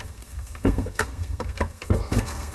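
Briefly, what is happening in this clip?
Plastic reverse osmosis filter housing being screwed onto its cap by hand: irregular clicks, knocks and scraping of plastic on plastic.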